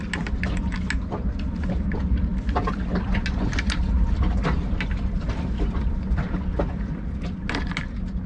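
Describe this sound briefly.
Scattered sharp clicks and knocks from a SeaFrogs underwater camera housing being handled, as a camera is seated inside and the case closed and latched, over a steady low hum.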